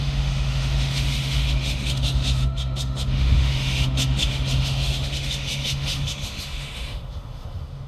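A flock of azure-winged magpies calling together in a dense, noisy chatter of quick harsh notes, which breaks off abruptly about six and a half seconds in. A steady low traffic hum runs underneath.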